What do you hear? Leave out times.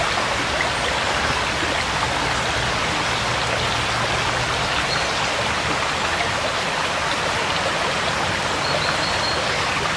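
Small rocky stream running steadily over stones.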